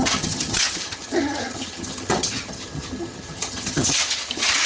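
Seven-week-old puppies playing rough: claws click and skitter on a vinyl floor in quick clusters as they scamper, with a few short puppy vocalisations mixed in.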